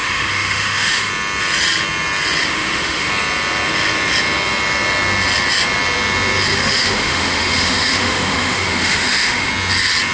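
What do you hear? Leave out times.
Xiaomi Enchen Hummingbird cordless electric hair clipper running with a steady buzz.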